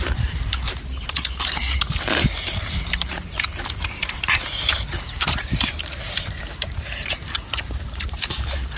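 Grilled clam shells clicking and knocking lightly against one another and the wire grill rack as they are picked up and handled, in scattered irregular clicks over a steady low rumble.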